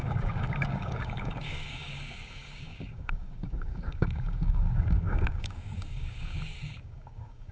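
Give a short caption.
Moving water sloshing and gurgling over a steady low rumble, with a short hissing splash now and then.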